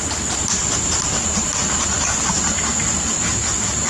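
Rabbit chewing leafy greens close up: crisp crunching clicks, three sharp ones in the first two seconds, then fainter and sparser.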